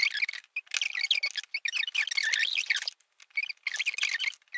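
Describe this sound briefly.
High-pitched, squeaky chatter of a voice in quick, broken bursts, like play voices given to toy figures.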